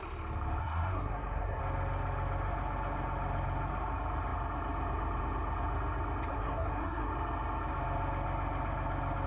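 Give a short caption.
White 8900 combine running steadily in the wheat.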